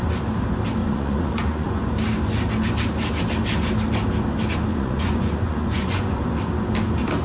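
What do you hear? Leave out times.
Wooden animal puzzle pieces being handled and fitted into a wooden peg-puzzle board on a plastic table: scattered light clicks and rubbing.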